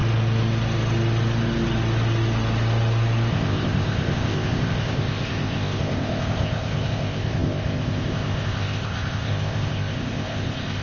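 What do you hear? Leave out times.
Scag V-Ride II stand-on mower's engine running steadily, with its blades cutting through tall, overgrown Bermuda grass.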